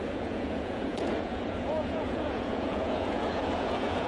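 A pitched baseball, a slider taken for a ball with no swing, smacks into the catcher's mitt once about a second in, a single sharp pop over the steady murmur of a stadium crowd.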